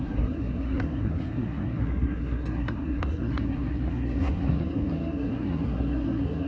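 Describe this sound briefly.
Cable ferry's engine running, a steady low drone with a constant hum as the ferry crosses toward the landing.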